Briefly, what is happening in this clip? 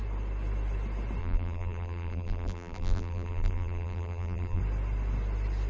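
12-volt DC cordless drill's motor running steadily under the trigger.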